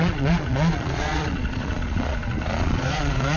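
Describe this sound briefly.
Tuned two-stroke scooter engine revved in short, uneven blips.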